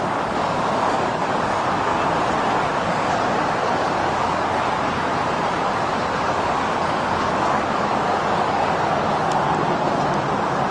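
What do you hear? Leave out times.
Steady rushing vehicle noise.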